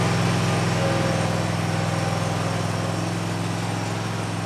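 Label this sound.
lawn mower engine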